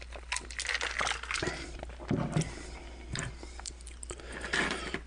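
Close-miked mouth sounds of eating and drinking: a gulp from a glass, then chewing with scattered sharp clicks and crunches, the loudest a little past two seconds in.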